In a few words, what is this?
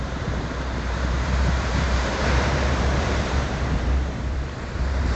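ocean waves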